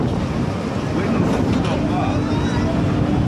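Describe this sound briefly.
Wind buffeting a phone microphone over a steady low rumble, with voices of people nearby.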